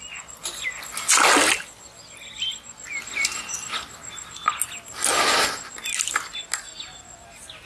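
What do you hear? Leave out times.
Outdoor ambience beside a pond.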